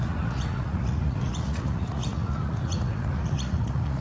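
Birds chirping: short, thin, high chirps repeat about twice a second over a steady low rumble.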